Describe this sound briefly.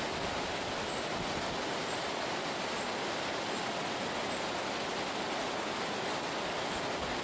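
Steady rushing of the River Tay flowing over rocks and shallow rapids.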